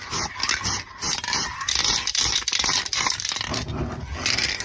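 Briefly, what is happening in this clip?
Aerosol can of hobby spray paint hissing in long bursts.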